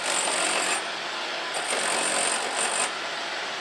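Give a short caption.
Pneumatic chisel hammering into a sandstone rock face, run in two bursts.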